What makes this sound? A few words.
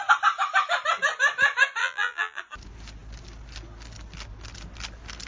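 cries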